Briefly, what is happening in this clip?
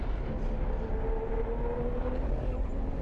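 Single-turbo BMW 335i's turbocharged inline-six running hard on a race track, a loud steady engine and road rumble whose pitch rises and falls gently without big rev sweeps.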